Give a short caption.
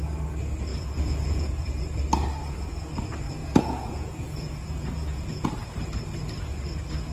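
Tennis rally.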